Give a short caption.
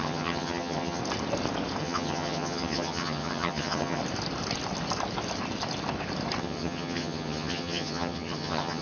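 Thin stream of tap water running into a bathroom sink, trickling and splashing steadily as a green-cheeked conure bathes in the shallow water beneath it.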